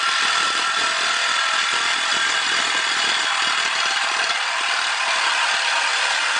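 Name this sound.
reciprocating saw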